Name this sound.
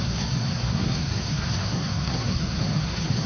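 insects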